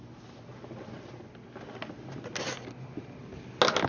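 Hands handling shrink-wrapped cardboard trading-card boxes: a brief rustle about two and a half seconds in, then a louder sudden rustle and knock near the end as a box is grabbed, over a faint low hum.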